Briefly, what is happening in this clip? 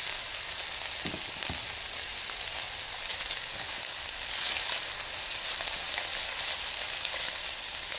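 Vegetables and bacon sizzling without oil in an aluminium tray over a charcoal shichirin: a steady high frying hiss with scattered small crackles and pops.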